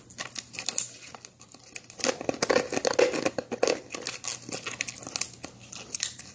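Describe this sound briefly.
A small dog gnawing and biting at the cap and neck of a plastic protein-shake bottle.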